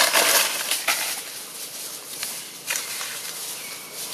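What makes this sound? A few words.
leaf rustling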